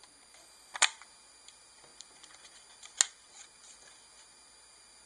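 Handling of a ZR960 camcorder with its AV cable plugged in: two sharp plastic clicks about two seconds apart, with a few faint ticks, over steady hiss.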